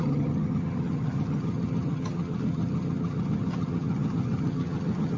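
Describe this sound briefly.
Bugatti Veyron's quad-turbo W16 engine idling, a steady low note that holds at an even level.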